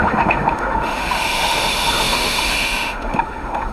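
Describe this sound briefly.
Scuba diver breathing through a regulator underwater. Each breath in gives a short hiss, and each breath out a longer, louder rush of bubbles.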